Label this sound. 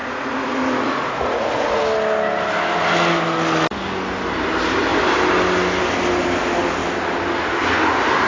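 car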